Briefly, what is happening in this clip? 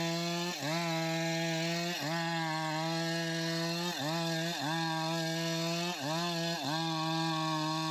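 Chainsaw running at full throttle, cutting into the base of a large tree trunk.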